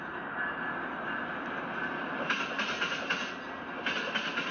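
LEGO trains rolling along plastic track with a steady whirr. Clusters of quick clicks come about two and a half and four seconds in, as the wheels pass over the track joints.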